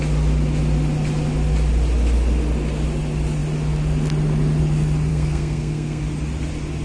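Steady low hum with faint footsteps on tiled stairs, about one step a second.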